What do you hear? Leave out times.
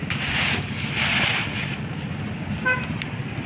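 Sacks of unhusked rice being handled at a platform scale.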